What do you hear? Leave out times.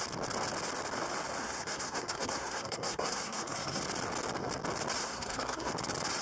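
Jet boat running at speed, heard from on board: a steady rush of engine, water and wind noise.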